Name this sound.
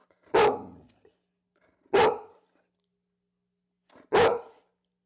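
dog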